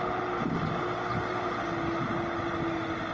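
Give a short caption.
Tractor diesel engine running steadily under working load while tilling a flooded paddy, its note holding even.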